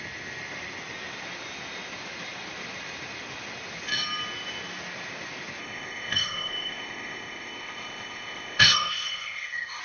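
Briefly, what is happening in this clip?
Angle grinder with a thin cut-off disc spinning at speed with a steady high whine.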